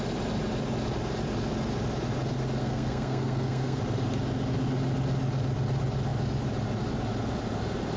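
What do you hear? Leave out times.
Passenger train passing: a steady rumble of coaches rolling by.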